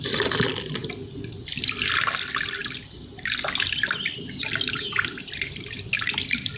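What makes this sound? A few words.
water spray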